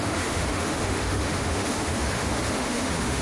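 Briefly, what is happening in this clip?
Heavy rain falling steadily, a dense even hiss.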